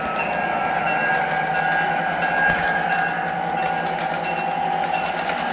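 MTH O-scale diesel locomotive running across a Lionel truss bridge with a train of covered hoppers: a steady motor-and-wheel hum, with a few steady tones over it and light clicking from the wheels on the track.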